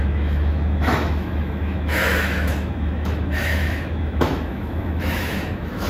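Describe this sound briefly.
A woman breathing hard from exertion during kettlebell side lunges.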